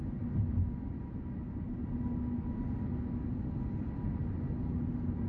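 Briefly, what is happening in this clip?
Cabin noise of a Toyota HiAce Premio shuttle van on the move: a steady low rumble of engine and tyres on the road.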